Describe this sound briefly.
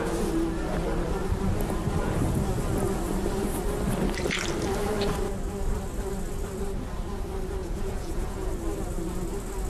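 Flies buzzing in a steady drone.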